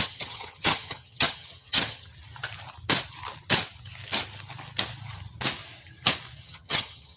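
Hand sickle slashing through weedy grass in rapid free swings, without the stems being held. Each stroke is a short, sharp cutting sound, coming a little under two a second and spacing out near the end.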